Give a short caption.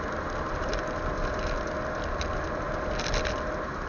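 Road and engine noise inside a moving car on a patched, rough road.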